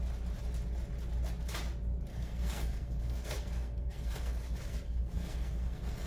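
Plastic mailer bag rustling and crinkling in a series of irregular short bursts as it is handled and opened, over a steady low hum.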